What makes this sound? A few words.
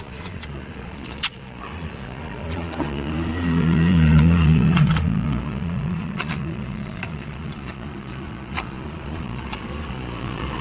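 car engine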